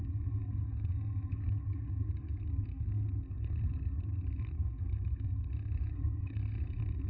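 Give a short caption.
Steady wind rumble on the microphone of a camera mounted on a moving bicycle, loud and unbroken throughout.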